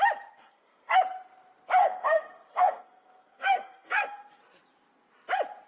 Recording of dog barking in the distance